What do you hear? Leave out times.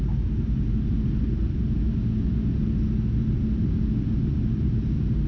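Boeing 737-900ER cabin noise on final approach: its CFM56-7B engines and the rushing air make a steady low rumble with a steady hum under it.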